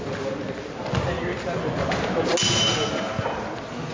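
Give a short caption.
Steel longsword blades clashing.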